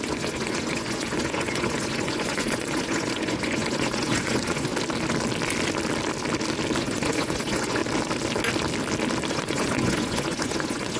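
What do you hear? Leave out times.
Sugar syrup boiling faintly around fried bread pieces in a nonstick pan, a steady low bubbling and sizzling.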